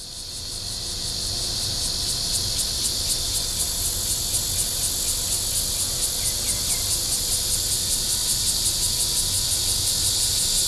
Ln., Museum Rd., Bali Dist. - In the parking lot
In the parking lot, Close factories, Cicadas cry, Hot weather
Sony PCM D50+ Soundman OKM II
Bali District, New Taipei City, Taiwan, July 2012